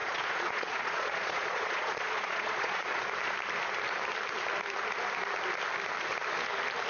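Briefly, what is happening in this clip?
Audience applauding steadily, with one person clapping close to the microphone.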